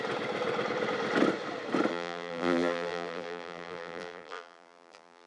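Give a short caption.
A 1993 Kawasaki Vulcan 750's V-twin engine idling steadily.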